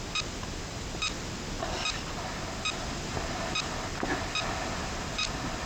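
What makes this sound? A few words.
beep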